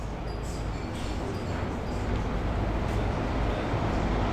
berlin: wildenbruchstraße - the city, the country & me: in front of spanish restaurant
in front of spanish restaurant "maria mulata"
World Listening Day, WLD
the city, the country & me: july 18, 2010